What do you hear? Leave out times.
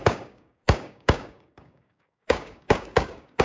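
Gunshots from a competitor's firearm, about ten sharp cracks fired mostly in quick pairs with short echoing tails.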